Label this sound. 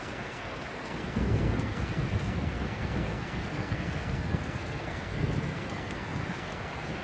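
rain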